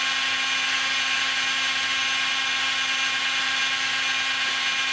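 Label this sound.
CNC spindle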